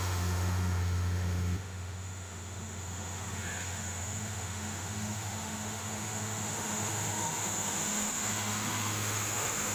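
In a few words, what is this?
truck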